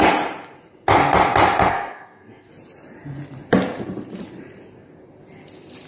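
Mozzarella ball rubbed in quick strokes against a metal box grater on a wooden cutting board: two fast runs of rasping strokes, then a single knock a little past halfway as the grater is set down on the board.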